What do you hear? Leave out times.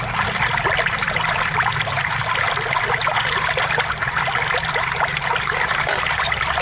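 Small tools working on a laptop's plastic bottom cover: faint scraping and small clicks over a steady hiss.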